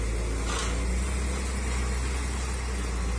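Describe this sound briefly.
Diesel engine of a crane truck running steadily, powering a hydraulic orange-peel grab handling scrap metal.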